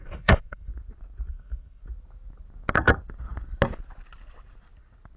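Water splashing and sharp knocks as a hooked bass thrashes at the surface beside a plastic kayak. There is a loud knock about half a second in, then a quick cluster about three seconds in and another just before four seconds.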